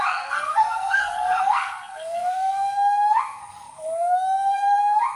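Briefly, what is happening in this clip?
Gibbons singing: a series of loud whooping calls, each note rising in pitch.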